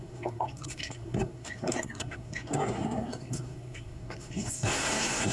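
A few light knocks and clinks of kitchen utensils, one louder than the rest, then water running steadily for about two seconds near the end, as when liquid is poured or run into a measuring cup for bread dough.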